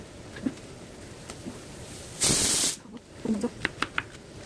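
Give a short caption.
Knife cutting melon on a plastic cutting board.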